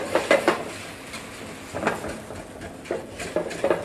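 Wire whisk scraping and clinking against the bottom of a metal sauté pan in irregular strokes, over the faint hiss of boiling marinade: the pan is being deglazed as the marinade reduces.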